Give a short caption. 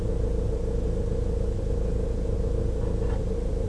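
An engine idling steadily, heard from inside a vehicle's cab, with a few faint knocks now and then.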